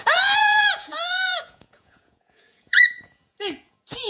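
A child's voice letting out two long, high-pitched cries that rise and fall in pitch, then a short sharp yelp about three seconds in: play-acted screams of fright.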